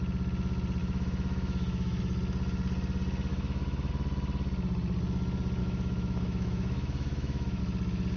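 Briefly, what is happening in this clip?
Small Yanmar diesel engine of a Daewoo Solar 010 mini excavator running steadily. Its note dips and shifts several times as the hydraulic boom and arm are worked.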